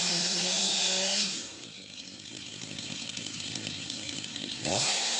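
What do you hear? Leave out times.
Stihl MS 500i fuel-injected two-stroke chainsaw cutting into a beech trunk at full throttle, its engine note dipping slightly under load.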